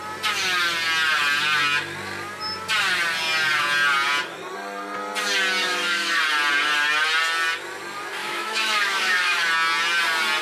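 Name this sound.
mortising machine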